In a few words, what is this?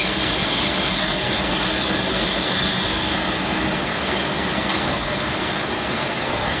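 factory machinery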